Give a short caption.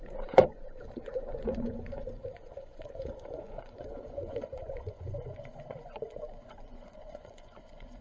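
Underwater sound picked up by a diver's camera.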